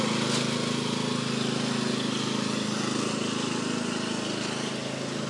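Riding lawn tractor's engine running steadily as the tractor tows a lawn roller fitted with a sod cutter across turf.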